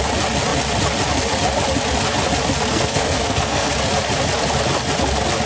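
A machine running steadily, its motor driving a metal rotor inside a chamber full of mist, giving a loud, even rushing noise over a low hum.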